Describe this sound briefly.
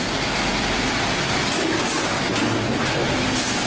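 Apple processing machine running: a loud, steady mechanical hum and hiss with irregular knocks and clatters.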